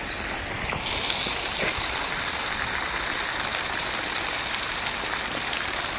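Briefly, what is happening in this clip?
Outdoor ambience: a steady hiss with faint, short, high chirps of small birds.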